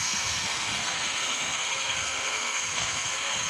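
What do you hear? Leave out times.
Bench grinder running steadily with a lathe tool bit held against its abrasive wheel and being ground to shape: a constant whine under a steady high hiss.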